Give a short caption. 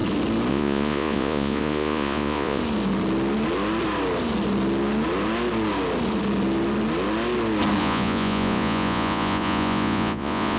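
Racing motorcycle engine running at a steady fast idle.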